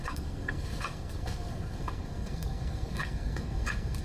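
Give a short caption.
Wood fire crackling under a coconut-shell pot.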